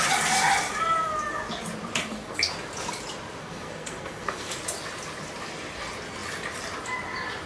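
Water splashing and dripping at a kitchen sink while plastic bowls and containers are handled, with scattered light knocks and clatter. Loudest in the first second.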